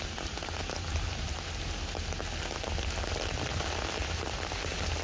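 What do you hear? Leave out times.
Steady rain falling on a wet road and its surroundings, a dense spatter of many separate drops.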